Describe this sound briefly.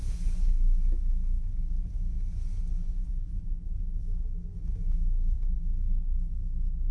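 Steady low rumble inside a moving ropeway cable car cabin, with a few brief swells of hiss along the way.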